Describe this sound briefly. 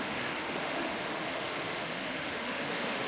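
Union Pacific freight train passing close by.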